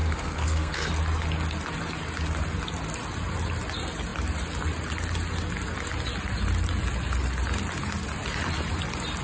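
Water dripping and trickling down a wet stone wall from its drainage pipes: many scattered drops tapping, over a steady low rumble.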